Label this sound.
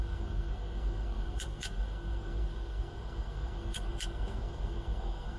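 button switch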